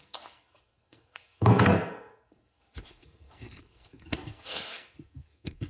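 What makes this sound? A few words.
hammer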